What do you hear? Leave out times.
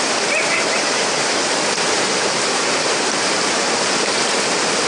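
River rapids rushing steadily over and around rocks.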